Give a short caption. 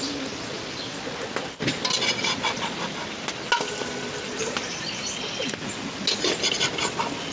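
A metal utensil beating pancake batter in a bowl.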